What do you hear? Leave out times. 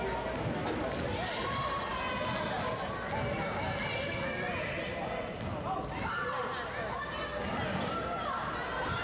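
A basketball dribbled and bouncing on a hardwood gym floor during a game, with spectators' chatter and shouts and short high squeaks throughout.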